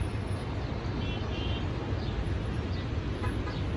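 Road traffic heard from high above a jammed multi-lane road: a steady low rumble of idling and creeping cars and buses, with a couple of faint short high tones about one and a half seconds in.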